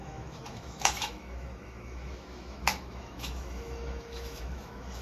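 Hand carving tool working a coconut shell, the blade giving four sharp clicks at uneven intervals as it cuts into the hard shell.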